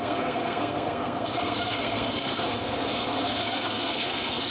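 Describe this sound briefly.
Homemade circular saw bench ripping planks of hard, dry acacia wood.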